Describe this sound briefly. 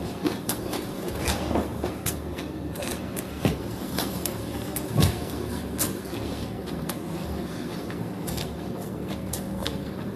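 A man chewing and biting into food close to the microphone: scattered faint crunches and mouth clicks.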